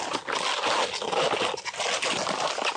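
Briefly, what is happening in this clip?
Crisp cracking, scraping and squeaking of a banana tree trunk's layered sheaths being peeled apart by hand and sliced with a knife, in a dense run of short cracks.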